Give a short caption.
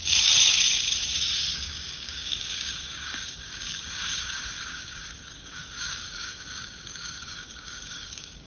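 Hundreds of small square plastic diamond-painting drills pouring from a plastic container into a plastic tray.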